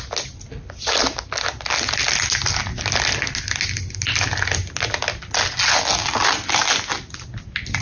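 Candy wrapper crinkling and crackling in irregular bursts as it is worked open by hand.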